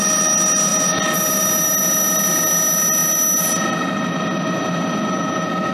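Bell 206 JetRanger helicopter's turbine and rotor heard from inside the cabin, running steadily and loudly with several high, even whining tones over the noise.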